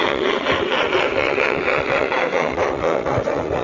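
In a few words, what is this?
model train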